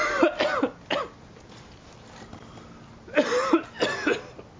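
A man coughing and huffing out breath in short, loud vocal bursts: a cluster in the first second, then another about three seconds in. He is reacting to the burn of a very hot chicken wing.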